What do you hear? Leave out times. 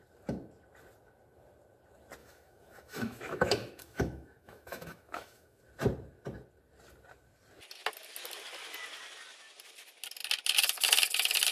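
Hand-tool work on an ATV's front control arm.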